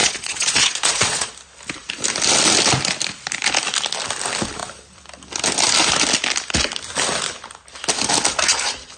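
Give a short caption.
Plastic grocery packaging and thin produce bags crinkling and rustling as they are handled, in irregular bursts with short pauses between.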